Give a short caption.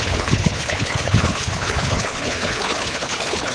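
Running water, like a trickling stream, as a steady rushing noise.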